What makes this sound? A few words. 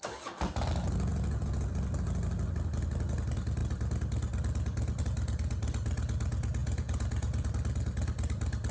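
motorcycle engine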